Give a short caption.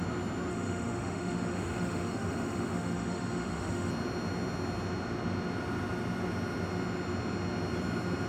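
Steady hum of a stationary Eizan Electric Railway 700-series railcar standing at the platform, its on-board equipment running with several steady tones.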